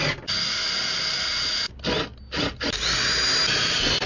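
Ridgid 18V cordless drill running in bursts as it drills and drives fasteners into an ATV floorboard panel. First comes a steady whine of about a second and a half, then short bursts, then a whine that rises as the drill spins up, holds, and drops near the end.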